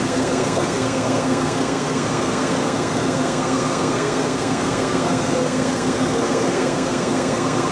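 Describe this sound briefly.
CNC milling machine running, a small end mill finish-cutting a metal mold cavity: a steady mechanical whir with a constant hum and a faint high whine from the spindle.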